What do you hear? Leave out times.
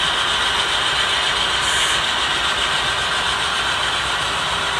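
HO scale model freight cars rolling slowly and steadily over the track, an even rolling noise of small metal wheels on rail.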